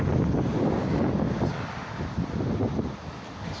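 Wind buffeting the microphone: a rough, uneven low rumble that eases off about three seconds in.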